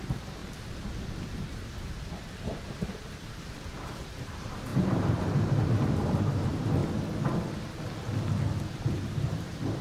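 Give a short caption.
Steady heavy rain with thunder.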